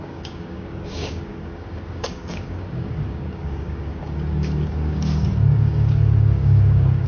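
Close-miked eating sounds: noodles slurped and chewed, with a sharp click about one and a half seconds in and a low chewing rumble that grows louder in the second half.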